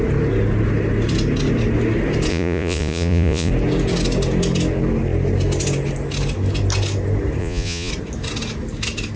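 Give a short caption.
Paring knife cutting the skin off a raw potato in hand: a long run of small, crisp cuts and scrapes.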